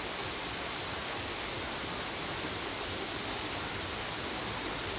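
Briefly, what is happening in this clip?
A steady, even rushing hiss with no breaks, strokes or changes in level.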